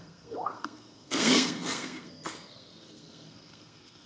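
Close breathy mouth or nose noise from a person: a short upward-gliding sound, then a loud rush of air lasting under a second, and a brief second puff.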